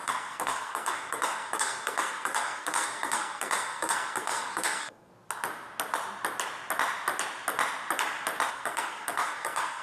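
Table tennis rally: a quick, even run of sharp clicks as the ball strikes bats fitted with Butterfly Dignics rubber and bounces on the table, with one brief gap about five seconds in.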